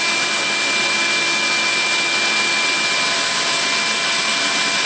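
Surface grinder idling with its wheel spinning and not cutting: a steady, even hiss with a faint high whine.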